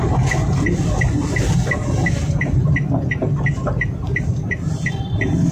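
A car's indicator ticking evenly, about three ticks a second, over the low hum of the engine and road heard inside the cabin.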